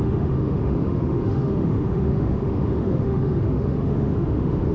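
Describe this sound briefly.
Steady cabin noise of a CRJ-550 regional jet in flight: the rear-mounted GE CF34 turbofans and the air rushing past the fuselage make a low, even rumble with a faint steady whine on top.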